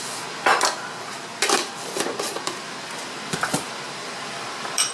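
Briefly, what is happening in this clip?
A metal spoon clinking against a small ceramic bowl as sauce is mixed in it. A few separate knocks come first.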